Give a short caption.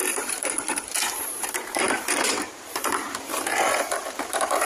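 Footsteps on the wooden planks of a suspension bridge.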